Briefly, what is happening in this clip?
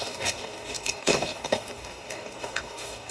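Small cardboard box being handled and worked open by hand: scattered taps, scrapes and clicks.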